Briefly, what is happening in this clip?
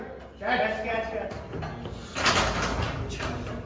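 Men's voices talking and calling out in a large gym hall.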